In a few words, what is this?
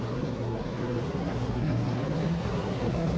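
boat engine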